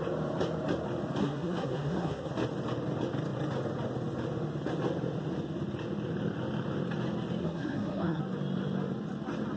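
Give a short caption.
Riding noise of a pedal tricycle rolling over concrete: a steady rumble with many small rattles from its metal sidecar frame, and faint voices in the background.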